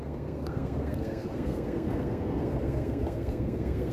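Steady low outdoor rumble with faint distant voices, without any distinct single event.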